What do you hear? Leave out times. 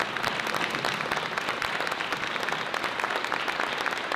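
Audience applauding: many hands clapping steadily.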